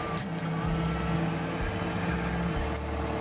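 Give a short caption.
Hydraulic excavator's engine and hydraulics running, heard from inside the cab.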